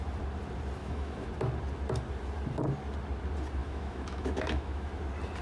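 Clicks and taps of hard plastic as a handheld multimeter's screwed-on battery cover is lifted off and set down: three sharp clicks in the middle and a cluster of softer taps near the end, over a low steady hum.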